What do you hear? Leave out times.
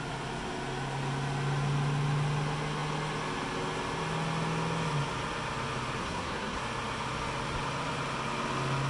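Dodge Challenger Scat Pack's 6.4-litre HEMI V8, fitted with a cold air intake and a tune, running on a chassis dyno.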